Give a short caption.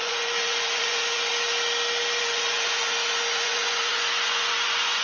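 Electric die grinder running at a steady high whine while its flame-shaped carbide burr grinds into the wood of a carved bear's face, rounding out the eyeballs.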